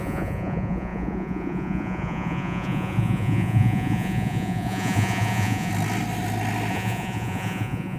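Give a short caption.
John Deere 60G compact excavator's diesel engine running under hydraulic load, rising and strengthening as the boom and bucket work and easing off in between. The bucket scrapes through soil.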